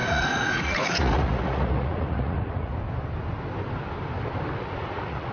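A short crunchy bite about half a second in, followed by a long, heavy low rumble of a high-rise building collapsing in a demolition, slowly dying down.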